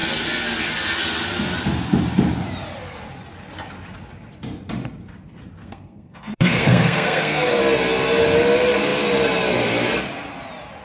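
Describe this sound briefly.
Handheld electric power tool cutting overhead, run in two long bursts.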